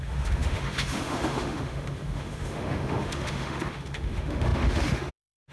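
Wind buffeting the microphone over the wash of water along the hull of a small sailboat under way, as a steady low rumble and hiss. It cuts off abruptly near the end.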